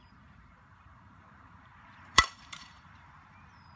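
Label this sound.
softball bat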